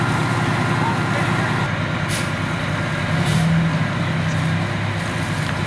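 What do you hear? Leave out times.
Fire engine diesel engines running steadily at the scene, a continuous deep drone.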